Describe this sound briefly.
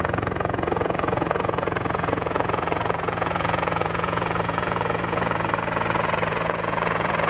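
Bell 412 twin-turbine helicopter flying low and close with a water bucket slung beneath: a steady rotor beat under a turbine whine that swells as it comes nearer.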